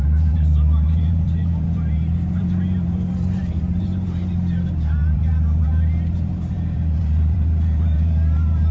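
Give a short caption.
Jeep Wrangler TJ engine running at a steady pace as heard from inside the cab while crawling up a dirt trail.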